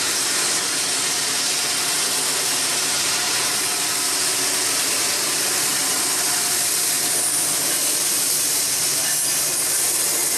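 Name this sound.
freight train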